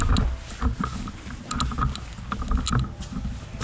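Handheld-camera handling noise and footsteps on a concrete floor: a low rumble with a scattering of irregular clicks and knocks.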